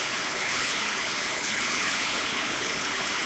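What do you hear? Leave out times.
Blowtorch flame burning with a steady, loud rushing noise as it heats the water pot of a Hero's steam engine (aeolipile) to raise steam.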